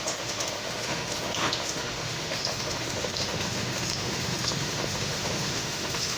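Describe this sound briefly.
Cornmeal-coated catfish fillets frying in hot oil: a steady sizzle full of sharp crackles and pops, starting as the fish goes into the oil.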